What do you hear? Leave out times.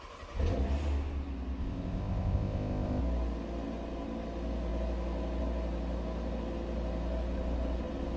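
Cupra Formentor VZ5's 2.5-litre turbocharged five-cylinder engine cold-starting on the stock exhaust.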